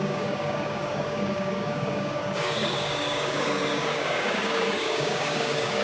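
Drum sander running, a steady motor hum with a thin whine. About two seconds in, a harsher, hissier sanding noise joins, as a segmented wooden ring passes under the abrasive drum.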